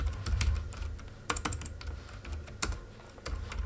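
Computer keyboard typing: irregular quick keystrokes, several a second, with a low hum underneath.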